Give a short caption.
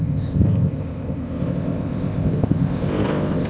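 Nissan 240SX with a swapped RB25 straight-six engine, its exhaust note rising and falling as the revs are blipped several times.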